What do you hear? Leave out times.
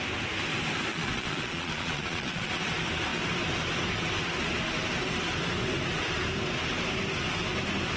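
Heavy truck's diesel engine and road noise heard from inside the cab while driving slowly.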